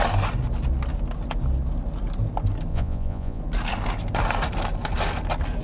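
Crinkling and rustling of paper fast-food packaging, with scattered crackles that grow dense about three and a half seconds in, over a low steady hum inside a car.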